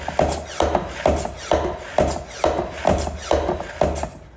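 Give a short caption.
Hand-pumped vacuum oil extractor being stroked to build vacuum and draw engine oil up through the dipstick tube.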